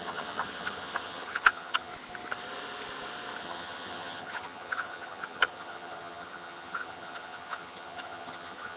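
Handheld video camera's own noise: scattered faint clicks and ticks from handling, over a low hiss and a faint steady tone that breaks off every second or so.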